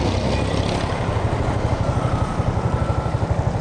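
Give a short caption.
Small motorcycle engine idling with a steady, fast low putter.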